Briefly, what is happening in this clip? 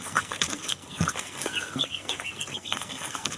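A boxful of domestic ducklings peeping continuously, many short high peeps overlapping, with occasional low thumps and scuffs among them.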